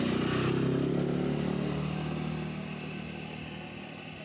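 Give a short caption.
A motorbike passing by.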